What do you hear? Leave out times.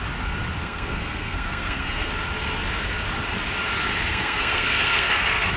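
RC-135 Rivet Joint's four CFM56 (F108) turbofan engines at taxi power: a steady jet roar with a high whine over it, growing louder as the aircraft taxis close by.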